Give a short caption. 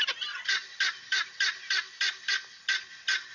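Several helmeted guineafowl calling.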